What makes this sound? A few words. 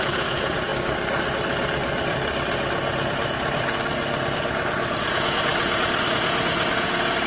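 outboard motor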